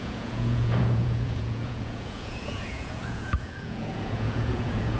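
A low steady engine hum over a continuous outdoor rush of wind or water noise, swelling about half a second in and again near the end, with one sharp click about three and a half seconds in.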